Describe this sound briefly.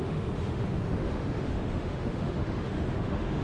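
Steady wind buffeting the microphone over the rush of water from a boat under way.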